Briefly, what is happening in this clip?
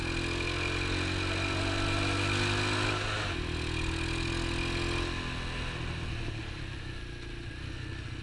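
X19 super pocket bike's small engine running as it is ridden, the revs rising and falling with gear changes.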